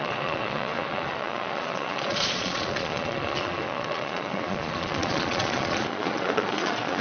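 Steady distant rumble and hiss of electric commuter trains on the line, growing a little louder near the end as the next train approaches.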